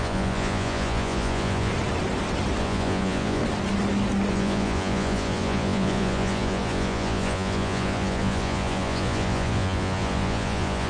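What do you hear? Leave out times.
Gentle, steady rain falling, an even hiss scattered with the small ticks of single drops.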